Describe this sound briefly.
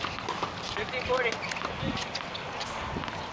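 Tennis balls being struck and bouncing on a hard court: sharp knocks at irregular intervals, with voices in the background.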